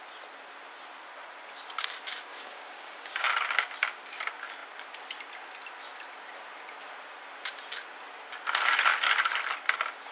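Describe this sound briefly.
Brass .308 Winchester cartridge cases clinking against each other in a plastic bowl of rinse water as they are picked out by hand, in a series of short bursts of clinks with pauses between.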